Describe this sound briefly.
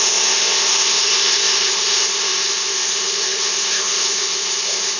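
Hand-held electric rotary polisher running steadily on aluminium checker plate, with the lorry's engine idling underneath, played back sped up.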